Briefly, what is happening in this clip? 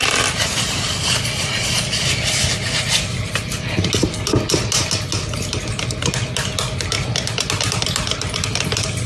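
Many small irregular clicks and taps of a utensil working a mixture in a clear plastic cup.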